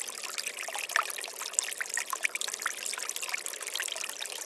Soundscapes > Nature
Medium Stream Tiny Marbles
river, trickle, waterstream